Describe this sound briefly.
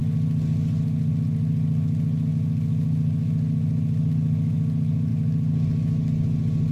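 Simulated diesel locomotive engine sound from a SoundTraxx SurroundTraxx system, played through computer speakers with a subwoofer, running steadily.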